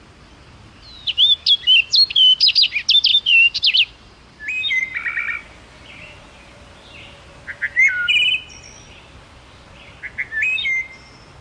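Birds singing: a loud run of quick repeated notes lasting about three seconds, then three shorter phrases a few seconds apart, over a faint steady hiss.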